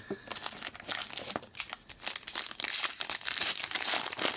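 Wrapper of a hockey card pack crinkling and tearing as it is pulled open by hand, a dense crackle that grows thicker and louder about halfway through.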